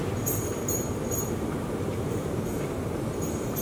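Steady low background hum, with a few faint light clicks during the quiet chewing of a bite.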